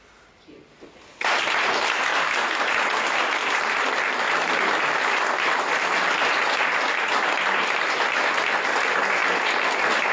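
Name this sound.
audience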